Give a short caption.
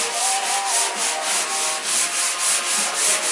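Scouring pad scrubbing acid-soaked surface rust on a 1967 Lincoln Continental's steel body panel in rapid back-and-forth strokes.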